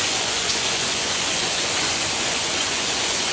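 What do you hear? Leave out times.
Heavy rain falling steadily: an even, unbroken hiss of downpour.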